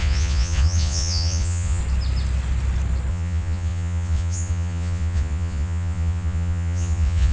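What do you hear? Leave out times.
Dry leaves rustling and crackling under a large catfish as it is held down and a fishing hook is worked out of its mouth, over a steady low rumble.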